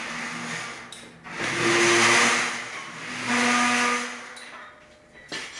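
Short raised men's voices calling out, two or three calls each under a second long, over a loud rushing noise.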